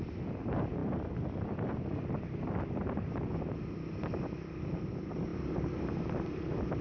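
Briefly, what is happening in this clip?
Wind buffeting the microphone of a moving vehicle, over a steady engine hum and road traffic noise.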